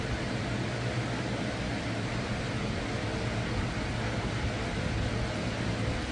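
Steady fan-like ventilation noise: an even whoosh over a low hum, unchanging throughout.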